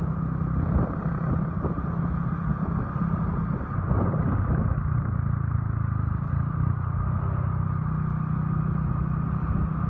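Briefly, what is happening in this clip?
Motorcycle engine running steadily at cruising speed, heard from on the bike, with a steady rush of air and road noise.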